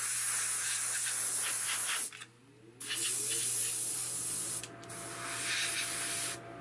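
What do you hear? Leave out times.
Airbrush spraying paint in hissing bursts.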